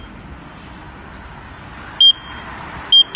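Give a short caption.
Keypad of a CVT/AT transmission fluid exchange machine beeping as its buttons are pressed to set values: five short high beeps, the last two in quick succession.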